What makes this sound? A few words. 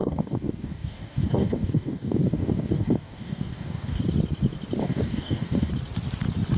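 rustling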